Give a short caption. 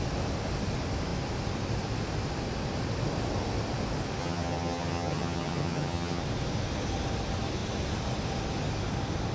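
A steady roar of running machinery, even and unbroken.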